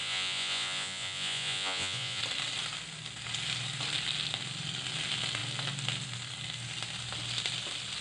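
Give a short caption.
Slit green chillies sizzling in hot oil with mustard seeds in a steel kadhai while a metal ladle stirs them: a steady frying hiss with faint scrapes and crackles.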